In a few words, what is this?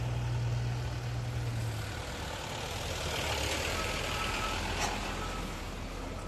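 truck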